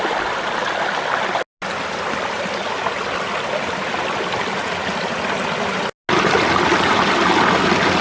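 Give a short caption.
Mountain stream running over mossy rocks and small cascades, a steady rush of water.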